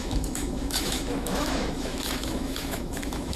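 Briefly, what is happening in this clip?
Thin plastic parachute canopy rustling and crinkling faintly as it is handled and a shroud line is threaded through its reinforced holes, with scattered sharp crackles.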